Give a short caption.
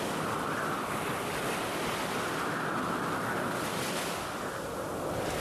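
Sea surf.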